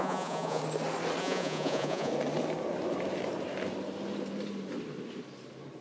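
Car engine running under throttle as the car drives across a loose gravel course, its note wavering up and down, with stones crackling under the tyres; it fades as the car moves away near the end.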